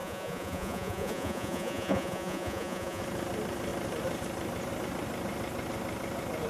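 An engine idling steadily, with one short knock about two seconds in.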